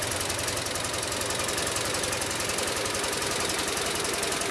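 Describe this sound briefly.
Single-cylinder two-stroke hot-bulb semi-diesel tractor engine running with a rapid, even knock.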